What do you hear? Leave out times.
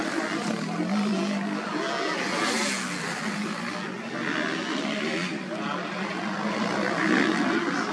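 Motocross bikes racing on a dirt track, engines revving.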